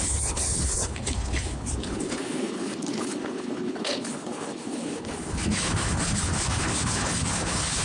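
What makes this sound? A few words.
sanding block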